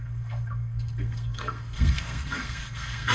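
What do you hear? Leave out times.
Scattered light scrapes and clinks over a steady low hum.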